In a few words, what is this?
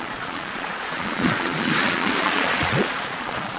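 sea waves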